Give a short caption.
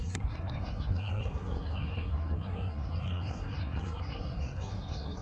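A barn swallow twittering: a quick, irregular run of short high chirps over a steady low rumble of wind on the microphone.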